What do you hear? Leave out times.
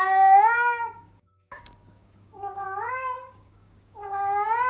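Domestic cat meowing to get attention, over and over.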